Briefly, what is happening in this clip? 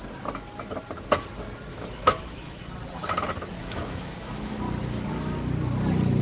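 Sharp metal knocks and clinks, about six spread out, as a car air-conditioning compressor is shifted and re-clamped in a steel bench vise.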